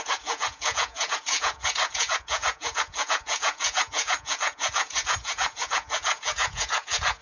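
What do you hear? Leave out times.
A hand-held blade sawing back and forth through a plaster arm cast in quick, even scraping strokes.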